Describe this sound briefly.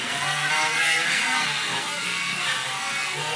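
A steady hum with a buzz over it, wavering slightly in tone.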